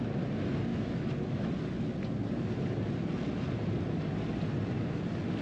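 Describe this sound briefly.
A ferry's diesel engine running with a steady low rumble under way, under a hiss of water rushing past the hull and wind.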